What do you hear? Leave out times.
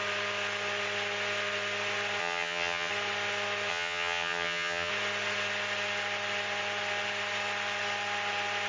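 Felder Format 4 spindle moulder (shaper) spinning its 220 mm Profil 45 carbide-knife raised-panel cutter head up from a standstill.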